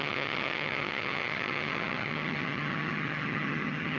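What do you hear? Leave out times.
Jet airliner's engines passing by in flight.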